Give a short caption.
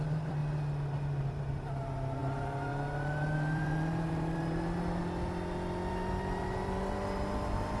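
Suzuki GSR 750's inline-four engine running under way on a climb.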